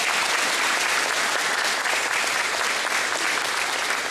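Audience applauding in a large hall: a dense, steady patter of many people clapping.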